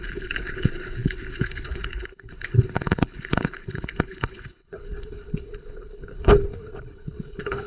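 Underwater sound through an action camera: a steady low hum with scattered clicks and crackles, and one very loud sharp crack about two-thirds of the way through as a speargun is fired and the spear strikes on the reef.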